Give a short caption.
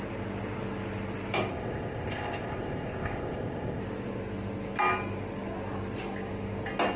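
Perforated steel skimmer clinking against the stainless-steel kadai and the strainer as fried murukku are scooped out of the oil: about eight sharp metallic clinks at uneven gaps.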